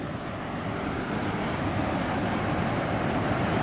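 A steady rushing noise, heaviest in the low range and growing slightly louder across the four seconds, with no distinct events.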